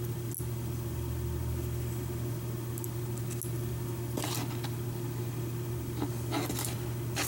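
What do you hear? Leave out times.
Small metallic clicks and clinks of brass lock pins, a Schlage Everest cylinder plug and its keys being handled while the plug is pinned up to the key, coming in a few scattered clusters.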